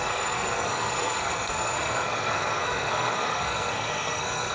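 Heat gun running, a steady rush of blown hot air aimed at old caulk behind a granite backsplash lip to soften it. A faint short tick about one and a half seconds in.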